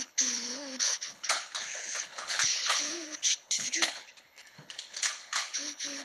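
Repeated sharp clicks and clatter of a Nerf dart-blaster fight, with short high-pitched vocal noises from a child in between.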